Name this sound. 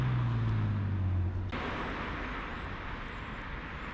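car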